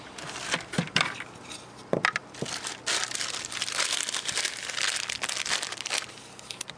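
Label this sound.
handling noise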